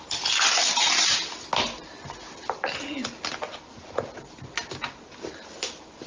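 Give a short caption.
Paper being handled: scattered small clicks and taps.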